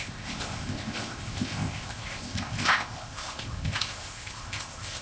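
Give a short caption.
Water trickling and splashing in an outdoor water feature that has just started running.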